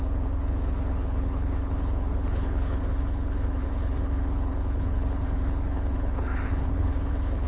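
A steady, unchanging low mechanical hum with a second held tone a little higher in pitch, and a few faint ticks about two and a half seconds in.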